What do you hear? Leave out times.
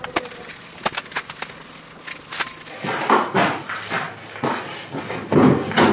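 A bristle paintbrush drawn over oak boards as finish is brushed on.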